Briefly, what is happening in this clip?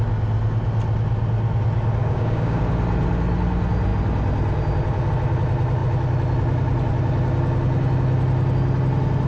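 Detroit diesel engine of a Peterbilt 379 big rig running steadily.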